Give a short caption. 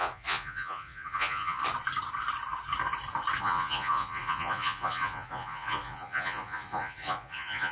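Filtered water from a Sawyer Mini water filter falling into a glass of water. A few separate drips come first.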